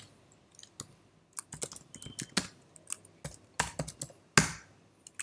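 Typing on a computer keyboard: irregular separate keystrokes, with a few harder presses in the second half.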